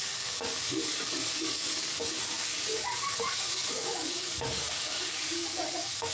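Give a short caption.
Boiled rice balls frying in a kadhai of hot oil tempered with mustard and sesame seeds, a steady sizzle throughout.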